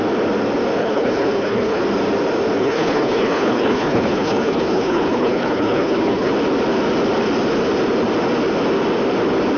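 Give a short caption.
Steady, loud roar of a gas burner heating the lead-melting pot for pouring the keel, running without a break.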